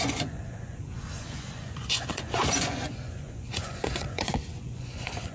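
Parking permit pay station printing a paper permit, with three short clusters of clicks and paper rustle as the ticket comes out and is taken from the slot, over a steady low hum.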